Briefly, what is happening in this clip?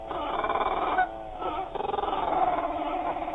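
Arctic tern calls played slowed down, so they come out low and drawn-out. Several calls overlap, each arching up and down in pitch.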